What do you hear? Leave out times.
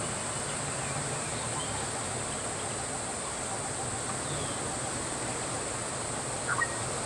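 Steady high-pitched insect drone over a faint low hum of idling vehicle engines, with a few short clicks scattered through.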